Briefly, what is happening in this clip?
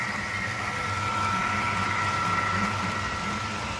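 HO scale model diesel locomotives running on the layout track.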